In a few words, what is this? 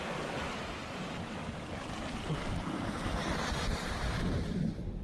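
sea waves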